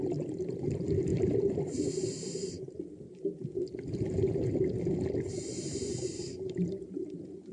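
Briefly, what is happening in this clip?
A diver's breathing, heard underwater.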